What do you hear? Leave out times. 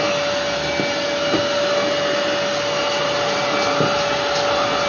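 MOOSOO cordless stick vacuum running steadily while cleaning carpeted stairs.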